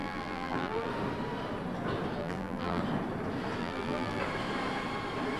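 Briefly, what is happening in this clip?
Steady din of a car assembly line: running conveyor machinery with faint whining tones and a few short clanks.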